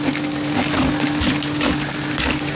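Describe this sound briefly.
Crumbled SPRI gym chalk being squeezed and crushed by hand in a bowl: irregular crisp crunches and crackles.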